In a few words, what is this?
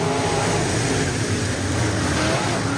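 race car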